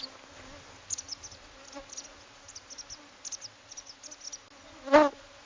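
A flying insect buzzing with a steady low hum, swelling into a loud, brief buzz as it passes close about five seconds in. Faint, high, short chirps are scattered through the middle.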